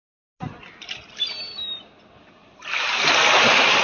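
Loud, steady splashing of water beginning about three seconds in, as a big tuna thrashes at the surface beside the boat. Before it there is a single knock and faint water noise.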